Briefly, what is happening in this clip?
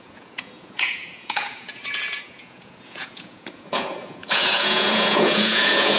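Cordless drill running in four short bursts while drilling into the base of a metal quad gutter, after a stretch of light clicks and taps from handling and marking metal parts.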